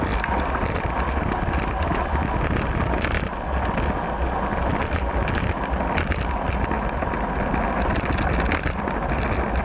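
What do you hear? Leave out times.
Steady rushing noise of a bicycle ride on asphalt: wind buffeting the camera microphone over tyre noise, with a few short knocks from bumps in the path.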